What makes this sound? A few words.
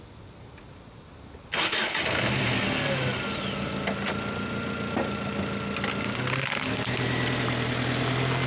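engine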